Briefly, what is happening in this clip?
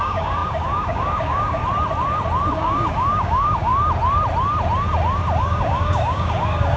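Siren on a convoy escort vehicle sounding a fast yelp.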